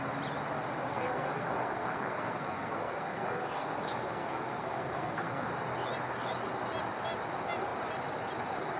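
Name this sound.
outdoor ambience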